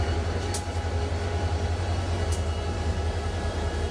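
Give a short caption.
Diesel locomotive of a CSX local train running in the distance: a steady low rumble with several whining tones that slowly drift in pitch.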